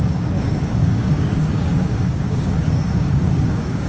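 Cabin noise of a Boeing 787-9 taxiing at low power: a steady low rumble from its Rolls-Royce Trent 1000 engines and the rolling airframe, with a faint thin high whine above it.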